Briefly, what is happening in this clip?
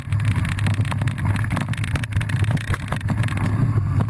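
Wind buffeting the camera microphone at riding speed, with a continuous low rumble and irregular rattles and knocks from a bike running over a rough dirt trail.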